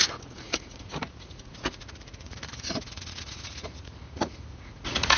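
Hand-sanding a steel lawnmower blade with a sanding block: a short gritty stroke right at the start, then faint scattered rubs and light taps, and rubbing again starting near the end.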